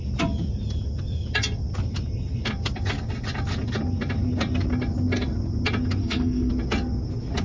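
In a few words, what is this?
ratchet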